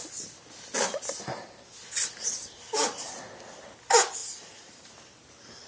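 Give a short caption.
A toddler's voice.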